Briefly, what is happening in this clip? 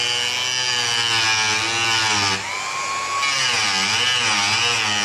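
Dremel rotary tool with a small cut-off disc cutting a block of wood: a high motor whine that drops and wavers in pitch as the disc bites, over a hiss of cutting.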